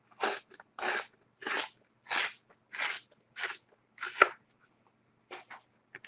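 Panini Zenith Dare to Tear trading cards being torn apart by hand, in about eight short rips a little over half a second apart, the last one the loudest. A few faint clicks follow.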